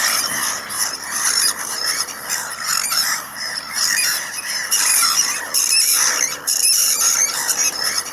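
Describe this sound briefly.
A nesting colony of Sandwich terns and other seabirds calling, many loud calls overlapping with no pause.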